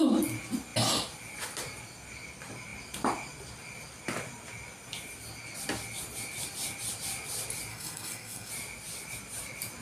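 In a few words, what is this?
cough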